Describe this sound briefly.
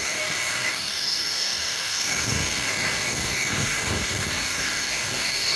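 Angle grinder with an abrasive disc running free at full speed with a steady high whine.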